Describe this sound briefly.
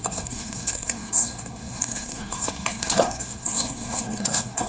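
Hands kneading soft, buttered maida dough in a stainless steel bowl: irregular soft pats and squishes, with scattered sharp clicks and knocks of hand and dough against the steel.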